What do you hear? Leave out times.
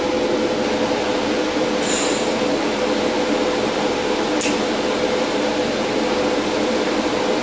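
TIG welding arc from a PrimeWeld TIG225X burning steadily on a stainless steel T-joint: a continuous hiss with a held tone.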